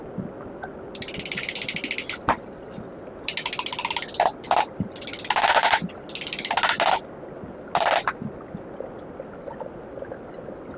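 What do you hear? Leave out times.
Short bursts of rapid ratcheting clicks from hand work on a rewound water-cooler motor during reassembly, several times with quiet gaps between.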